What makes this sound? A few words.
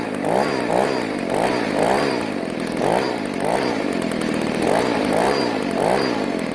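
leaf blower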